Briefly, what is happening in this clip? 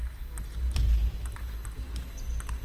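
Table tennis rally.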